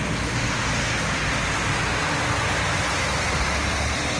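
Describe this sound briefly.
Steady road traffic noise from a snowy street.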